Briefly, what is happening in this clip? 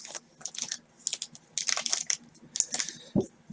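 Wrapped packs of 1989 Score football cards crinkling and rustling in gloved hands as they are handled.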